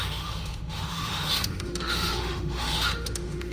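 Fingerboard wheels rolling and scraping across a glossy ceramic sink basin in short passes, with a few sharp clicks as the board's tail and trucks tap the porcelain.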